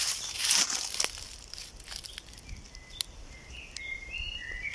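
Footsteps rustling through dry fallen leaves on the forest floor for about the first second, then stillness with faint short bird chirps from about three seconds in.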